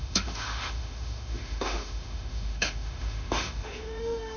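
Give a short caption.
Food sizzling in a pan while being stirred, with a utensil scraping or knocking against the pan about half a dozen times.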